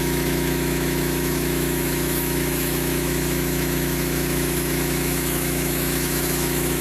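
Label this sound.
pressure washer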